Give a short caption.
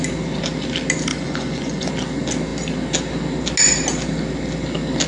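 Metal cutlery clinking against a glass bowl.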